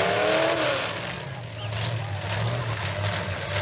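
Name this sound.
car engine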